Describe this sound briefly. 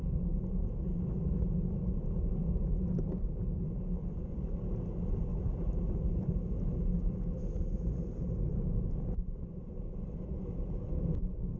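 Steady wind rush on the microphone of a bicycle-mounted camera moving at around 37 km/h, with tyre noise from the wet road and a few sharp ticks.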